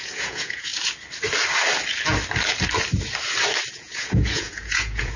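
Hands in disposable gloves gathering and pressing soft yeast dough in a plastic bowl: faint, irregular squishing and tearing sounds as the dough is pulled and folded.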